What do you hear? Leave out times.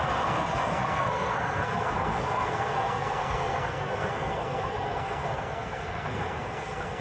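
Heavy farm machinery running steadily in a harvested corn field: a tractor hauling a loaded grain trailer.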